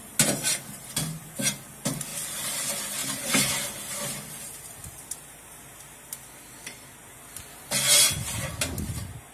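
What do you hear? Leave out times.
Fresh-cooked chicken nuggets sizzling on a hot metal air fryer tray, a steady hiss under repeated clinks and knocks of metal utensils and tray as they are taken out.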